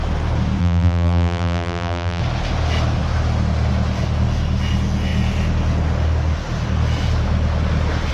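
Boat engine running steadily under way while trolling, a low steady hum, mixed with the rushing wash of the wake and wind on the microphone.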